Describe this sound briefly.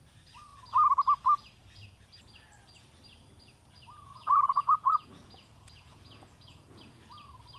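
Female zebra dove calling to attract a male.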